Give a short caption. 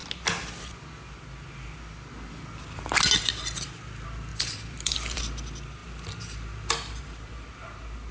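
Scattered sharp clicks and taps of small hard plastic cases being handled, about a dozen in all.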